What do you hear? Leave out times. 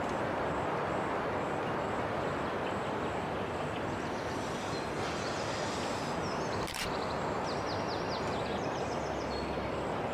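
Outdoor nature ambience.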